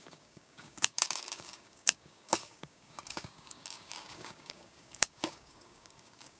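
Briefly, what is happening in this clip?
Hands squishing, pulling and tearing pink glitter slime: sharp clicks scattered throughout, with a few stretches of rustling and crinkling.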